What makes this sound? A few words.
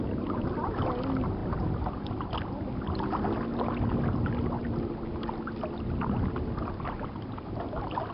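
kayak paddle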